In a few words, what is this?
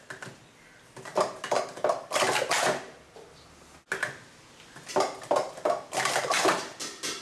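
stacking cups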